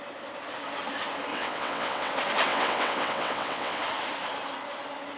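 Intermodal freight train cars carrying containers and highway trailers rolling past close by, wheels clacking over the rails. The rumble swells to its loudest a little before halfway through, then eases.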